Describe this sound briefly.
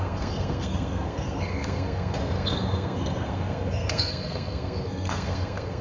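Badminton play: sharp pops of racket strings striking the shuttlecock, a few times.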